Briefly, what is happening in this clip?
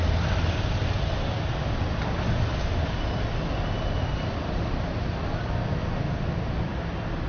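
City street traffic: a steady low rumble of passing vehicles that swells a couple of times.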